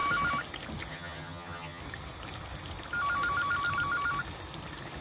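Telephone ringing with a rapid warbling trill: the end of one ring at the start, then a second ring of just over a second about three seconds in.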